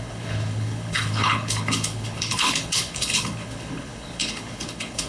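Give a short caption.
Hands handling and arranging fabric on a tabletop: rustles and small sharp clicks in two clusters.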